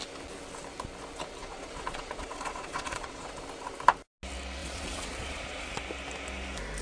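Light clicks and scrapes of tweezers and a precision screwdriver working on the metal shield plate of an iPhone SE display assembly, with a sharper click a little over three and a half seconds in. After a brief dropout, a steady low hum.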